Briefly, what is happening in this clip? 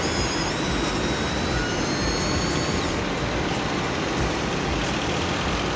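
Steady rush of breaking surf.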